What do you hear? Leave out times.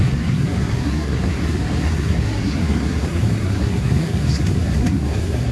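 Steady low rumble of a Boeing 787-8 airliner's cabin in flight, the drone of its engines and airflow heard from a window seat on descent.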